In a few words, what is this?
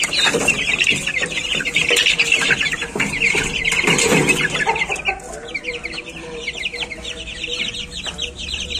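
chicks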